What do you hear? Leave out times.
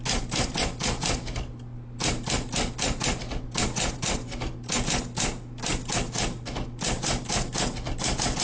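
Royal Award Series 1200 electric typewriter (model SP-8500) being typed on: quick runs of sharp typebar strikes over the steady hum of its electric motor.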